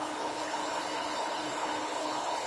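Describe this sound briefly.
Handheld hot air gun switched on with a click, its fan spinning up to a steady rush of blowing air over a motor hum, heating a phone's glued glass back to soften the adhesive.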